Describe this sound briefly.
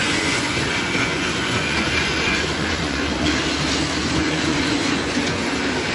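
HO-scale model train, a Glacier Express set, running steadily past, with its electric motor humming and its wheels rolling on the rails.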